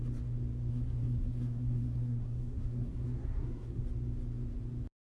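Pencil scratching lightly on sketchbook paper in short strokes, over a steady low hum; the sound cuts off suddenly near the end.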